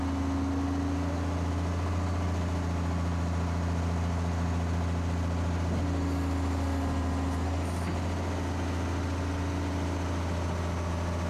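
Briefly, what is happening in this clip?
Diesel engine of an older McNeilus garbage truck idling steadily up close. A higher hum above the idle shifts a few times.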